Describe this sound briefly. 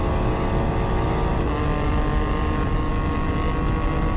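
High-performance car engine under full-throttle acceleration, its pitch climbing through each gear and dropping back at every upshift, the gears lasting longer as speed builds. Heard from inside the cabin.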